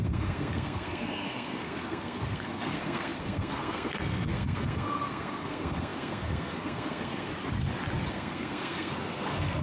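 Wind buffeting the microphone of a handheld phone, rumbling in several gusts, the strongest just after the start, with lighter ones in the middle and near the end, over a steady hiss.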